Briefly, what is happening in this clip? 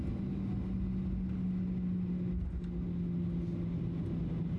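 Cabin noise of a Boeing 737-800 taxiing, heard from inside the cabin: its CFM56-7B jet engines at idle make a steady rushing hum with a low drone.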